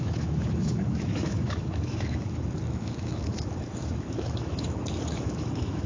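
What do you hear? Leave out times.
Steady low outdoor rumble, such as wind on a phone microphone or passing traffic, with scattered light clicks and ticks of handling and footsteps.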